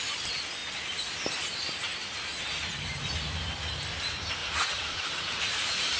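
A large flock of common grackles calling together: a steady, faint din of many overlapping squeaky calls, with a few sharp clicks and a brief low rumble around the middle.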